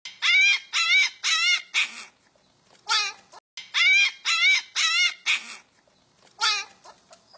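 Husky puppy giving about ten short, high yelps, each wavering up and down in pitch, in two runs with pauses between them.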